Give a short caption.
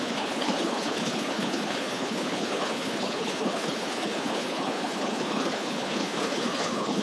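Ocean surf breaking and washing up a sandy beach: a steady rush of waves.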